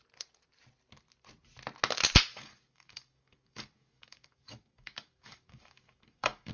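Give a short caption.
Hands squishing and kneading a soft clay slime with foam beads in it: scattered sticky clicks and pops.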